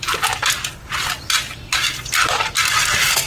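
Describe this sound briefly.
A metal spoon stirs and scrapes through a bowl of raw rice, ground meat and chopped herbs, with quick clicks and clinks against the bowl and two sharp knocks.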